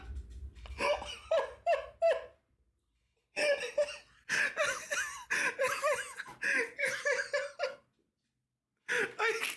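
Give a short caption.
A man laughing hard in bursts.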